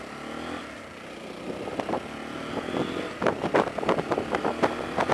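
Sinnis Terrain motorcycle engine pulling away, its note rising. As speed builds, gusty wind buffets the microphone, and from about three seconds in this is the loudest sound.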